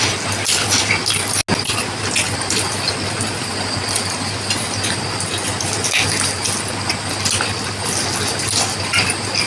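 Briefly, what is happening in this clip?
Close chewing and biting while eating a fried chicken lollipop: irregular short clicks and mouth smacks, over a faint steady low hum.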